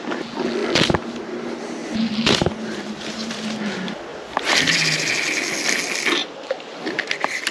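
Two sharp knocks close to the microphone, then a fast, rattling whir for about two seconds, a spinning fishing reel being wound, with scattered light clicks of the rod and reel being handled.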